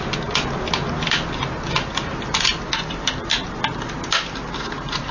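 Flat screwdriver loosening the terminal screws of a double plug socket, the cables being freed: irregular small clicks and scrapes, several a second, with a sharper click a little past four seconds in.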